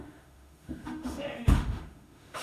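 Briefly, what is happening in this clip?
Kitchen knocks while an electric oven is being switched on and set to 180.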